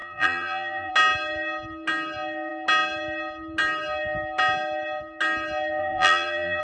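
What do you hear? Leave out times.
A single chapel bell swinging in an open bell tower.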